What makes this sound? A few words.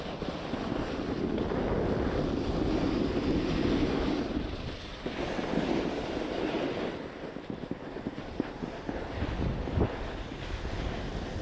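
skis on snow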